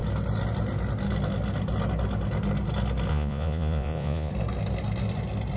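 Straight-piped 5.7 HEMI V8 of a Dodge Magnum RT with a Comp HRT stage 3 cam and long-tube headers idling warm, with a steady, choppy cam lope through the exhaust.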